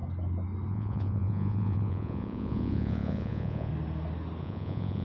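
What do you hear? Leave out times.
Buses and cars in street traffic.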